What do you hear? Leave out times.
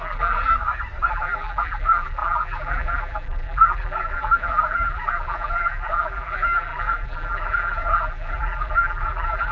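A huge flock of snow geese calling overhead: a continuous din of many overlapping honks.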